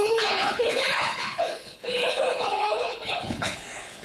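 Young children laughing, high-pitched and excited, with a brief lull about one and a half seconds in.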